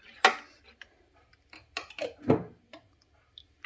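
A spoon clinking and tapping as white sauce is dolloped onto lasagna sheets in a baking tray: a sharp tap about half a second in, a cluster of taps and scrapes around the middle, and a few faint ticks near the end.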